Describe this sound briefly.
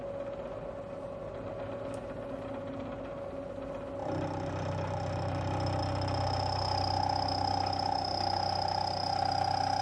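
Milling machine spindle running.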